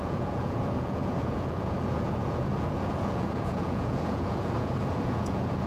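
Steady, low road and engine noise heard inside the cabin of a moving car.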